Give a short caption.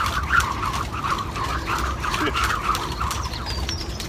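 Jump rope swung side to side in side swings with switches of the leading hand, the rope slapping the pavement in quick, regular strokes over a continuous whoosh through the air.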